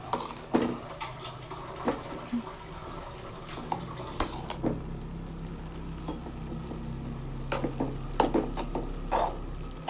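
A metal spoon stirring amaranth leaves and onions in an aluminium kadai, scraping and clinking against the pan several times and most often near the end, over a steady hiss of the greens steaming in the hot pan.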